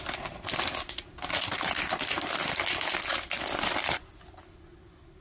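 Clear plastic shrink-wrap packaging crinkling as it is handled, a dense run of crackles that stops abruptly about four seconds in.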